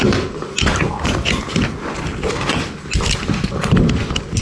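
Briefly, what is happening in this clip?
Labrador puppy mouthing and pawing a GoPro at close range: rapid irregular knocks, taps and scrapes on the camera housing.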